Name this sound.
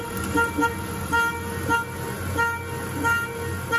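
car horn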